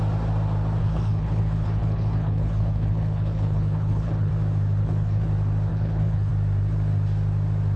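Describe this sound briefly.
Steady low drone of an idling engine, unchanging in pitch and level.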